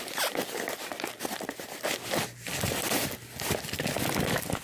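A mailing bag being pulled and worked open by hand: irregular crinkling with small tearing sounds and clicks.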